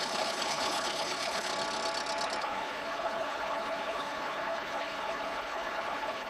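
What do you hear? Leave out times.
Milling machine with an end mill cutting a step into a small metal bracket held in a machine vise, a steady pitched running sound. It stops with a few clicks, starts again.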